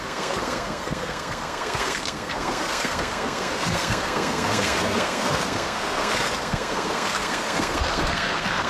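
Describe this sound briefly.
Rushing water of a small rocky stream running steadily, with scattered knocks and bumps close to the microphone.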